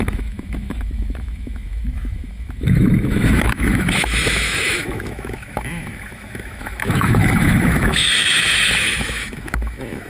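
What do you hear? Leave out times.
Scuba diver breathing through a regulator underwater.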